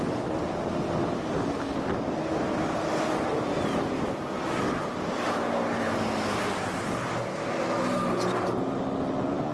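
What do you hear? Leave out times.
Wind rushing over the microphone of a camera mounted on a moving rider, with the hum of vehicle engines in surrounding road traffic and a few gusty swells.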